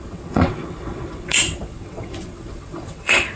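Three single finger snaps, the first about half a second in, the second a second later and the third near the end, each short and sharp with near quiet between them.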